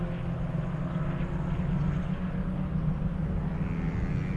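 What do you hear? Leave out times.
KTM X-Bow race car engines running on the circuit: a steady, even drone with no break.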